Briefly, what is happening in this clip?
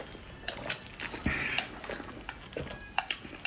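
Close-up eating sounds: chopsticks clicking and scraping on ceramic plates as spicy instant noodles and boiled eggs are picked up and eaten, with mouth sounds of eating between the clicks.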